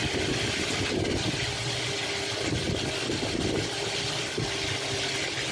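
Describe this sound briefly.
Irregular knife knocks and scrapes on a board as a fish is cleaned, over a steady hiss.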